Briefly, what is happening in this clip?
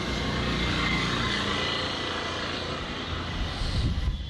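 Noodles stir-frying on a large flat metal griddle (tawa).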